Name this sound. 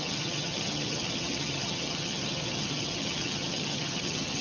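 rewinding machine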